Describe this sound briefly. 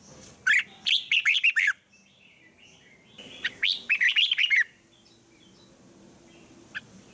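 Red-whiskered bulbul singing.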